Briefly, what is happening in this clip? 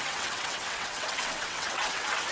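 Steady soft rain: an even patter with scattered sharper taps of single drops.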